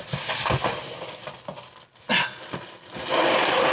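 Hands rummaging through loose wooden dollhouse-kit pieces and paper in a cardboard box: rustling and light clicks, a sharp tap about two and a half seconds in, and a longer rustle near the end.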